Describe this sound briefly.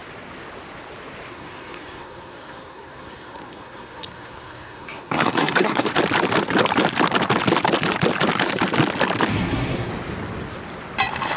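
Steady rush of a nearby river throughout.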